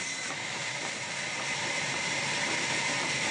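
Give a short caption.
Sawmill band saw running while a log is fed past it on the carriage, a steady mechanical noise with a high-pitched edge.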